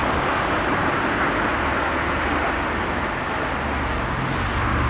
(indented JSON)
{
  "title": "Bradbury Pl, Belfast, UK - Laverys Bar Belfast",
  "date": "2020-10-21 19:12:00",
  "description": "Recording in front of Laverys Bar which is closed. Calmer space, little bit of wind, fewer movement from people and vehicles. This is five days after the new Lockdown 2 in Belfast started.",
  "latitude": "54.59",
  "longitude": "-5.93",
  "altitude": "8",
  "timezone": "Europe/London"
}